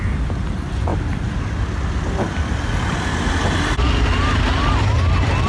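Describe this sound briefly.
Road traffic rumbling.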